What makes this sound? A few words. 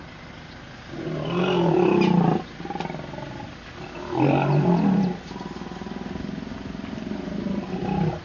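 hippopotamus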